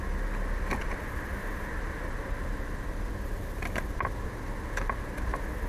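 A handful of small, sharp taps and clicks of a small bird pecking and hopping at a plastic seed tray, the loudest about four seconds in, over a steady low rumble and hiss.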